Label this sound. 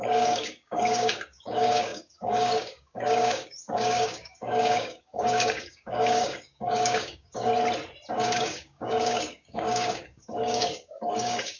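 washing machine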